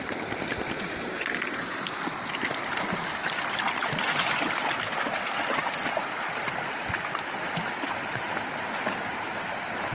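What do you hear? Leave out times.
Shallow creek water running over rocks.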